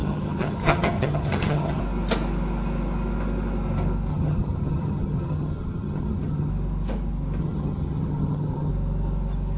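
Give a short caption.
JCB backhoe loader's diesel engine running steadily under digging load, with scattered sharp knocks and clanks as the backhoe bucket works the soil and stones.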